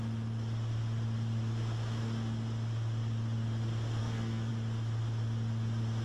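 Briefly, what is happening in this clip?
Twin-engine light aircraft's piston engines and propellers droning steadily in flight.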